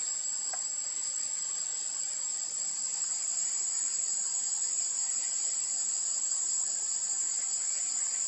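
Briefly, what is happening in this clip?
Steady high-pitched insect chorus, a continuous shrill trill with a lower pulsing buzz beneath it, unchanging throughout.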